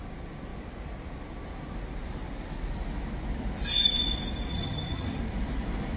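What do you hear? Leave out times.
An Infrabel class 62 diesel locomotive, with a two-stroke EMD V12 engine, running light. It draws near, passes and pulls away.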